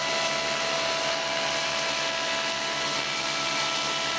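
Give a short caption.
Radio-controlled AS-350 Esquilo scale helicopter hovering low: a steady high-pitched motor whine over a fast, even rotor beat.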